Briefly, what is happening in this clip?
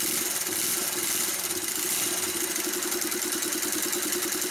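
Yamaha SR400's air-cooled single-cylinder four-stroke engine, fitted with a prototype turbo kit, idling steadily with an even pulsing beat. It has just started, and it exhausts through the turbine into the stock muffler.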